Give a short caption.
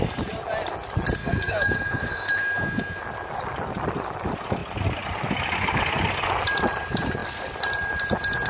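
Bicycle bells, of the kind fitted to cycle rickshaws, ringing in rapid trills in three bouts.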